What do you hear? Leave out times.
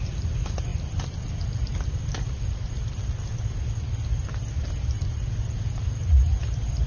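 A steady, high-pitched insect chorus trilling without a break, over a low rumble with a few faint clicks and rustles.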